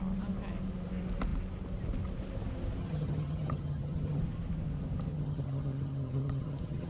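Parasail tow boat's engine running under way, a steady low drone whose pitch slowly sinks over the few seconds.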